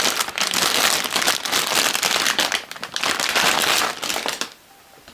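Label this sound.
plastic bag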